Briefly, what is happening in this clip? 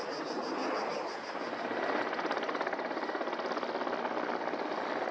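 Mil Mi-8 helicopter's twin turboshaft engines and rotor running, a steady rush of rotor noise under a high turbine whine.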